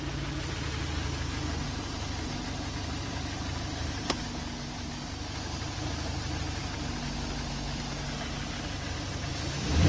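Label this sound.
boat engine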